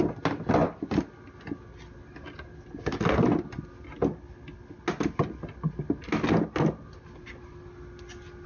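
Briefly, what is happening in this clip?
Handling noise from an electric longboard being turned over on a table.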